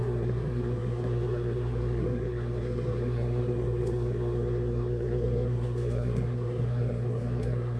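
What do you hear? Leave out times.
JR Kyushu 811-series electric train pulling away from a station, heard from inside the car: a steady low hum.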